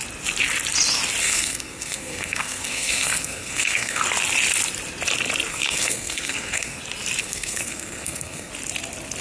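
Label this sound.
mud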